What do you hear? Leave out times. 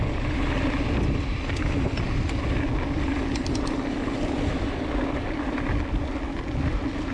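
Wind buffeting the microphone and tyres rolling over dry dirt as a mountain bike descends fast, a steady rushing rumble.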